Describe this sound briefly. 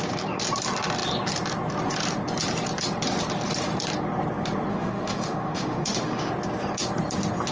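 Small wooden letter tiles clicking against one another and on a foam board as they are sorted and laid out by hand: faint, irregular light clicks.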